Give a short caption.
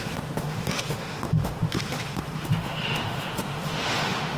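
A football being juggled.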